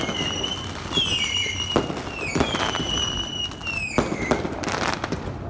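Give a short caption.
Fireworks and firecrackers going off around the neighbourhood: a constant crackle with frequent sharp bangs.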